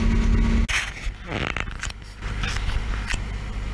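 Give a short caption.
Steady mechanical drone with a constant hum from a rail-loading train's machinery.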